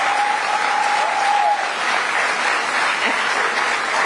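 Crowd applauding and cheering steadily at a political rally. A single held high note rises above the clapping over the first two seconds.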